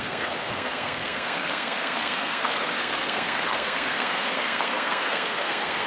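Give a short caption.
Small creek running over rocks: a steady, soft rush of water.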